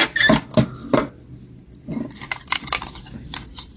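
Plastic parts of a transforming toy robot clicking and knocking as they are handled and pulled off. There is a quick run of clicks in the first second, a short lull, then more scattered clicks.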